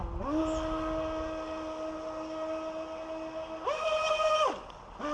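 Electric motor of a radio-controlled water jet boat whining at a steady pitch as it drives the jet. About four seconds in the pitch jumps up briefly with more throttle, then falls away and nearly stops for a moment before the whine picks up again at the lower pitch.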